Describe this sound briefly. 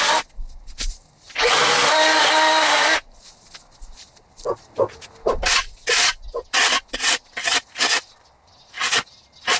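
Steel shovel blade scraping over a concrete patio in many short, quick strokes, clearing dried grass clippings and dirt.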